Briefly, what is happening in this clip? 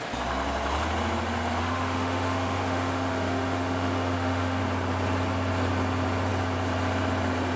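Heavy diesel engine of road-building machinery running under load with a steady low note.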